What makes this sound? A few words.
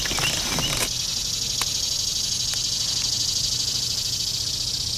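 insect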